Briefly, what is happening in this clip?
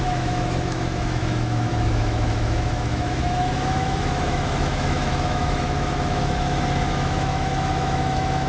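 Old Ford pickup truck's engine running steadily, just brought back to life after sitting unused for over a decade. A steady high whine runs over the engine note.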